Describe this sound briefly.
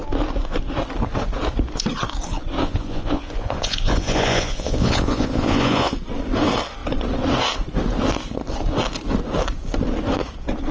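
A person biting into and chewing a large chunk of refrozen freezer frost ice: a dense run of crisp crunches, one after another without pause.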